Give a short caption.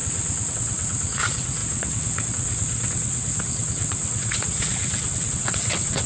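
Insects droning steadily at one high pitch.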